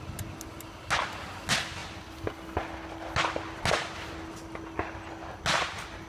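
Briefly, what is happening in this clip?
Shotgun shots at a clay-target range.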